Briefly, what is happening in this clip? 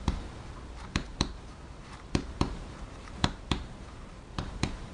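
Chest percussion on the back.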